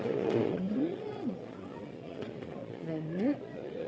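People's voices talking in the background, with two drawn-out vocal sounds that rise in pitch, one about a second in and one near the end.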